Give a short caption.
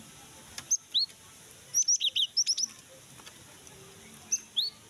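Cinereous tit (gelatik batu) calling in repeated bursts of short, sharp, high notes, each note slurring downward, several notes to a burst, with pauses between bursts.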